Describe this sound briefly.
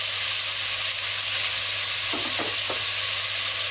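Chopped tomatoes sizzling as they stir-fry in a hot aluminium stockpot, a steady hiss.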